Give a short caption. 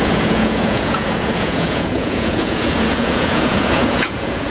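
Tram running on snowy track past the microphone, with a steady motor hum and rolling noise.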